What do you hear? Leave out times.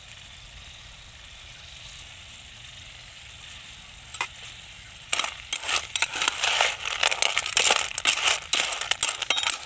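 Blood clams in their shells being stirred with a metal ladle in a frying pan.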